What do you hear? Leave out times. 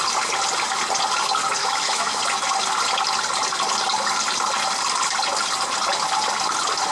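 Steady rush of running water, like a stream or weir.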